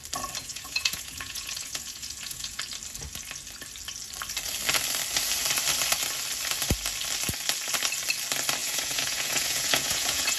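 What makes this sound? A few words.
frying oil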